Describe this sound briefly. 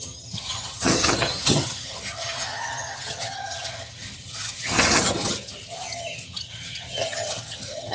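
Chickens clucking now and then in the background.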